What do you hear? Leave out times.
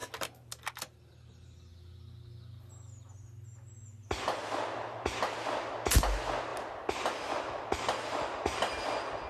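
Rifle shots from a bench rest, a .22 rimfire and a PCP air rifle taking turns at a group.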